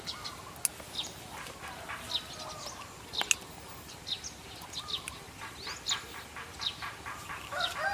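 Small birds chirping here and there in short, high notes, with a single sharp click about three and a half seconds in. A chicken clucks near the end.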